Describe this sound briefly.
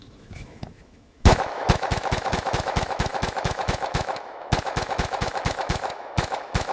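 Lone Wolf G9 9mm carbine firing 115-grain ammunition: one shot.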